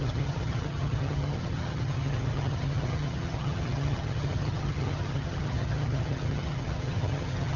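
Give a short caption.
Turbocharged diesel pickup truck engine running loud and steady at high revs, typical of a truck pulling the sled.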